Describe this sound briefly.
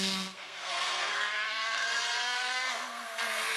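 Rally cars at full throttle on a tarmac stage, engines revving hard and climbing in pitch through the gears, with short breaks at each gear change.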